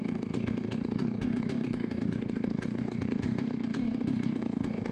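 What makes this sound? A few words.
chainsaw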